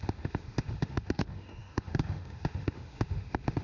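Aerial firework shells bursting one after another in quick, irregular succession, about five sharp bangs a second over a low steady rumble.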